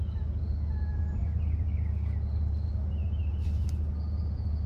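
Outdoor birds chirping, with many short whistled notes, over a steady low rumble. Two sharp clicks come near the end.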